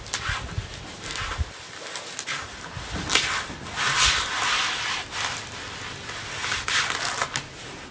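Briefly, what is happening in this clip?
Self-adhered flexible window flashing (sill wrap) being handled, peeled and pressed down around a window sill: bursts of crackling and rustling, with scattered knocks.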